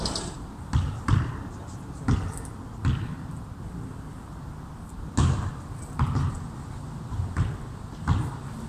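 A series of irregular dull thumps, about nine or ten at uneven intervals, some with a short sharp click on top.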